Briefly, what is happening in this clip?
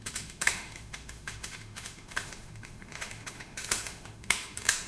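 Irregular clicks and taps of hard plastic parts being handled, snapped and screwed together as a toy rifle's housing and battery compartment are reassembled, over a faint steady hum.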